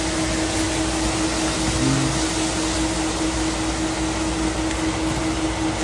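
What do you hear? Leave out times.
Steady wind noise on a phone microphone, a rumbling hiss, with a constant low machine hum underneath.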